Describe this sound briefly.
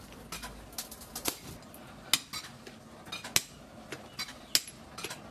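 Hammer blows on a hot-cut chisel held in tongs against glowing steel on a steel post anvil, cutting a piece off the hot workpiece.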